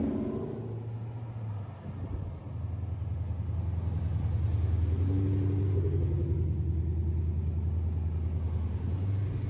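Ford Mustangs' exhausts rumbling deeply as the cars roll past one after another at low speed. The rumble dips briefly, then swells louder from about two and a half seconds in.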